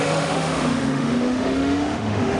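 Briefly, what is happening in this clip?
Several V8 dirt-track stock cars racing together, their engines running hard with pitch rising and falling over and over as they accelerate and ease off.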